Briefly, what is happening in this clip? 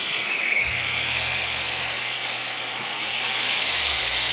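Corded handheld dust mite vacuum running, a steady high whine over airy rushing as it is moved over a bed sheet.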